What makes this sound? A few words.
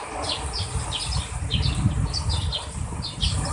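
ambience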